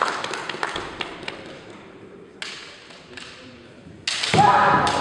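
Kendo bout: sharp clacks of bamboo shinai and stamping feet on a wooden sports-hall floor, each ringing in the hall's echo. A quick run of taps comes first, then two single knocks, then a loud strike with a long kiai shout near the end.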